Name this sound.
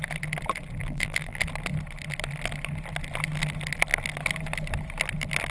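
wind and rain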